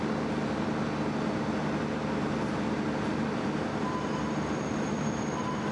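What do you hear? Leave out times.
CC 201 diesel-electric locomotive's engine running with a steady hum.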